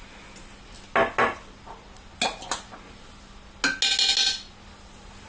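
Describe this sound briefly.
A metal tablespoon knocking and clinking against a Thermomix's stainless steel mixing bowl: a few separate taps.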